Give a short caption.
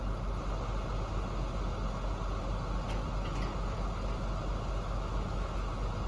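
KamAZ truck's diesel engine running steadily.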